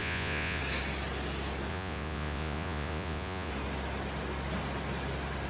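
SNK Nissin BP130 CNC horizontal boring mill running, a steady low hum with hiss. A higher whine stops just under a second in.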